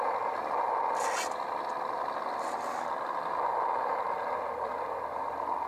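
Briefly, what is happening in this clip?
Radio-controlled scale Land Rover Defender truck running with a steady, engine-like drone. A few short hisses and clicks sound over it.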